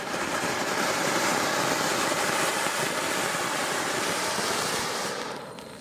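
Anar (flower-pot ground fountain firework) burning with a steady, loud hiss as it throws up a tall column of sparks. It fades away about five seconds in as the fountain burns out.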